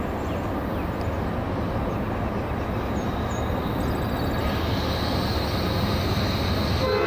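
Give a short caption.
Freight train rumbling along the track.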